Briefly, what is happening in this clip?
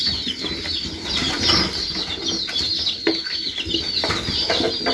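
A flock of young chicks peeping constantly, many short, high, falling peeps overlapping, with occasional wing flutters and scuffling.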